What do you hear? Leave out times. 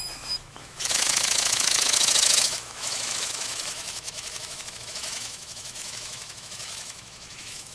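Bionic Bird flapping-wing drone's wings beating as a rapid rattle.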